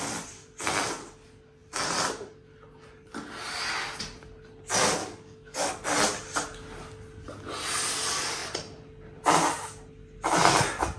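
Repeated hard puffs of breath, a person blowing at a balloon to push it along, at an irregular pace with short gaps, over a faint steady hum.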